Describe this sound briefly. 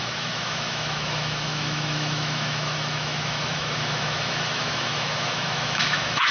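An American bully gives a short, sharp, loud bark just as the ring toy is thrown, after a fainter one a moment before; a steady low hum sits underneath.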